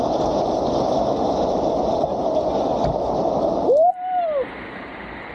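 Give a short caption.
Waterfall water rushing and splashing steadily.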